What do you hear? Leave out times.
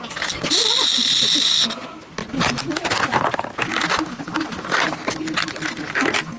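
Hands handling insulin-pump supplies.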